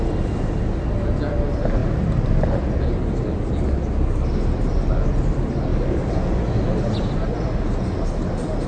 Schmidtstedter Str., Erfurt, Deutschland - Erfurt Main Station Forecourt 3
*Recording in AB Stereophony.
Morning activity building up: Scattered conversations, trolley wheels on paved floor, vivid footsteps, people, bus and tram engines and wheels, and subtle birds.
The space is wide and feels wide. It is the main arrival and transit point in Thuringia`s capital city of Erfurt. Outdoor cafes can be found here.
Recording and monitoring gear: Zoom F4 Field Recorder, RODE M5 MP, Beyerdynamic DT 770 PRO/ DT 1990 PRO.
Thüringen, Deutschland, 16 July 2020, 08:38